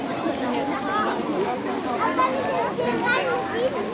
Neu-Ulm, Deutschland - Summer Kids
A small Lake where kids and people are playing and chilling
Neu-Ulm, Germany, August 2012